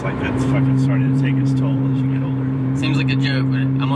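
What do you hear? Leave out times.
Porsche Cayman S flat-six engine droning steadily at highway cruise, heard inside the cabin.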